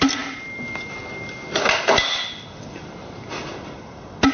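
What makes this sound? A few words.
airsoft rifle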